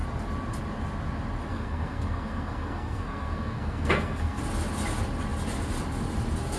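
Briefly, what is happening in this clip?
Inside a Mid-American traction elevator car.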